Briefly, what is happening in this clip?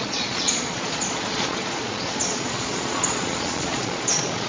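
Forest ambience.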